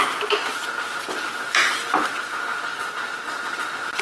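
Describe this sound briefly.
Scattered sharp clicks and light plastic knocks as the radiator fans' electrical connectors and wiring are unclipped by hand, about a dozen over the stretch, with a faint steady high hum underneath.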